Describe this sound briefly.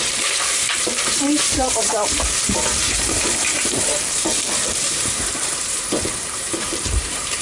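Sausages sizzling in a pot on a wood stove while a wooden spatula stirs and turns them, with a few sharp knocks and scrapes against the pot. The sizzle slowly dies down.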